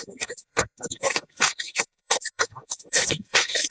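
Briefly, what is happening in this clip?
A tarot deck being shuffled by hand.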